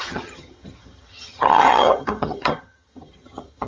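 Handling noise from a hand over the camera: rubbing and knocking on the body, with one loud scrape about one and a half seconds in and a few sharp clicks around it.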